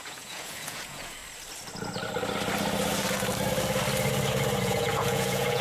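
African elephant rumbling: a low, pulsing call that starts about one and a half seconds in, swells and then eases off.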